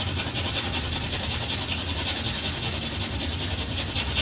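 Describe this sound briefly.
Graphite pencil scratching quickly back and forth on toothy drawing paper, shading a dark area with short strokes.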